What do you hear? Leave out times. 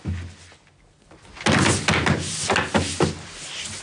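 Hands drumming and slapping on a wooden table top: a few scattered thumps.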